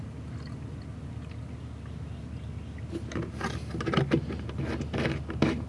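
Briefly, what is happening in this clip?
Coolant being drawn into the car's cooling system through a vacuum refill tool and its hose.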